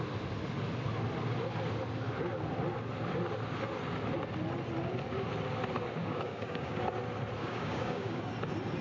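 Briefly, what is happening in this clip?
Racing stand-up jet ski engines running hard, their pitch wavering up and down as the riders throttle through the buoy turns.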